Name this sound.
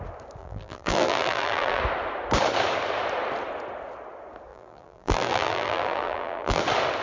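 gunshot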